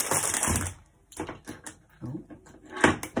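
Plastic packaging crinkling as it is handled, stopping about half a second in, followed by a few light clicks and knocks of small items being handled and put down on a kitchen counter.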